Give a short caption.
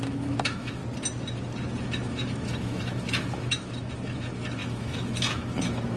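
Scattered sharp metallic clicks and clinks of hand tools and parts being handled in a car's engine bay during alternator removal, over a steady low hum.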